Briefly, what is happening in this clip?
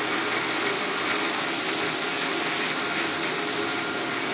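Benchtop metal lathe running with a steady motor hum while a lathe tool cuts a spinning pen blank.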